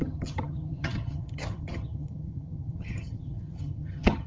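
A few irregular knocks and scuffs on concrete, with one sharper knock near the end, over a low steady rumble.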